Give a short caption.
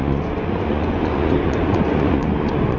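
Airliner jet engines running.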